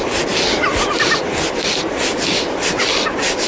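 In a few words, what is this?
bird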